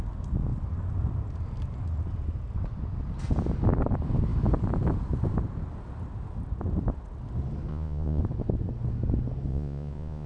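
Wind buffeting the microphone of a camera moving along a street: a loud, uneven low rumble that comes and goes in gusts, with one brief sharper rush of wind about three seconds in.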